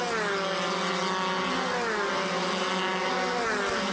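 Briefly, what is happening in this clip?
USF2000 open-wheel race cars running at speed in a line, their engines passing one after another.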